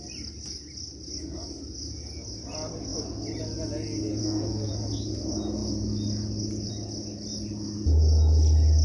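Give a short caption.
A steady high-pitched insect chorus shrilling without a break.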